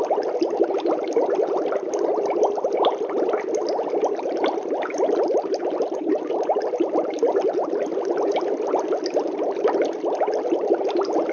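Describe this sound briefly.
Steady, dense bubbling of water with a low, even rush.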